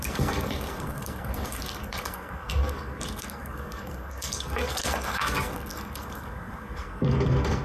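A glass pot lid lifted off a pan, then a wooden spoon stirring chicken pieces in thin nihari broth: liquid sloshing with scattered clicks and knocks of the spoon against the pan, loudest about four and a half and seven seconds in.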